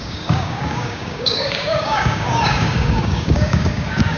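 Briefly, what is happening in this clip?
A basketball bouncing repeatedly on a hardwood gym floor during play, mixed with indistinct shouting and chatter from players and spectators.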